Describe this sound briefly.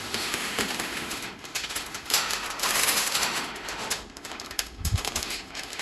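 Thin plastic screen-protector film being peeled off a flat-screen TV's glossy screen: a rasping peel noise full of small ticks.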